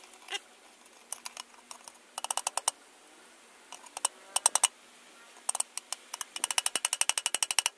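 Small hammer tapping a short pipe that is tack-welded onto a cutting-torch nozzle, knocking it straight to centre it because it sits crooked. Light sharp metal taps come singly and in quick runs, the longest run near the end, which stops abruptly.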